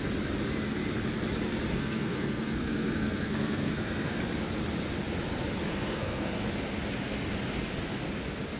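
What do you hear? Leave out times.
Steady rushing of a waterfall and fast-flowing river water.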